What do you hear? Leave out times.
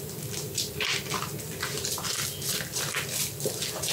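Hands kneading a thick lather of Dove bar soap, making faint wet squishing with irregular small crackles and squelches of foam, over a steady low hum.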